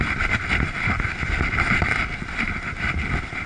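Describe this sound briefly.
Mountain bike riding over a dirt singletrack: the bike rumbles and rattles with frequent small knocks from the rough ground, and wind buffets the microphone. A steady high buzz runs beneath it.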